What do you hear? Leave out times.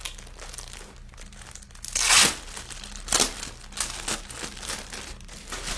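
Rustling, crinkling and knocking of a bag and clothing being handled close to the microphone.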